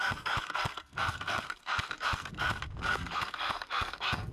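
Close rustling and scraping in a rough rhythm of about two a second, scattered with sharp clicks and crackles: clothing and gear brushing through undergrowth as a player moves on foot.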